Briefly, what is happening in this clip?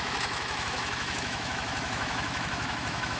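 Quick G1000 two-wheel hand tractor's single-cylinder diesel engine running steadily under load as it pulls a plow through a flooded, muddy rice paddy.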